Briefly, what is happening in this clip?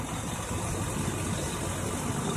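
Fire engine's motor running steadily at close range, a low even rumble, with the truck working its pump to supply the hose lines.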